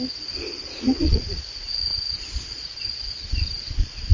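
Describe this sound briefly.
A cricket trilling steadily at a high pitch.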